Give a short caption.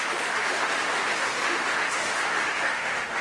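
An audience applauding after a talk.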